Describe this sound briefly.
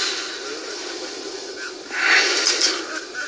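Soft breaths and murmurs with brief rustles from a quiet film scene, heard through a TV's speaker over a steady hum.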